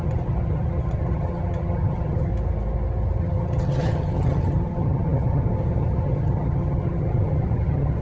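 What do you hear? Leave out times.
Scania N94UD double-decker bus driven hard, heard from inside the passenger saloon. Diesel engine and road rumble lie under a loud whine from the rear differential, and the whine's pitch shifts a few times as the bus changes speed.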